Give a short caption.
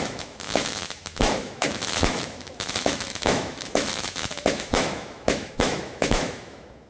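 Multi-shot firework cake firing aerial shots in quick succession.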